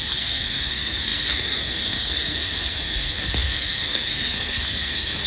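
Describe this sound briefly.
Steady, high-pitched chorus of insects, such as cicadas or crickets, droning without a break.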